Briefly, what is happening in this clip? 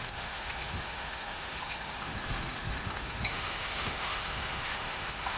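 Marinated boneless chicken sizzling hard in hot oil in a frying pan, just added and starting to fry.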